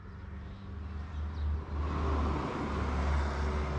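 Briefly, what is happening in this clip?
Vehicles passing over a steady low engine hum.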